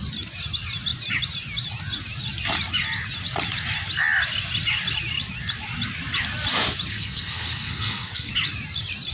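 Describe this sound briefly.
Outdoor rural ambience: a steady high insect chirring.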